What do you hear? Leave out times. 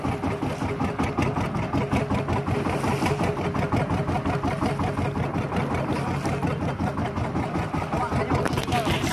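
A small fishing boat's engine running with a rapid, even pulse.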